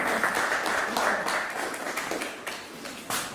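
Small audience applauding, the clapping thinning out and dying away over the last second or two.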